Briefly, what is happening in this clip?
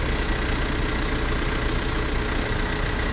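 Mitsubishi Fuso Canter truck's diesel engine idling, left running after a radiator replacement to bleed air from the cooling system.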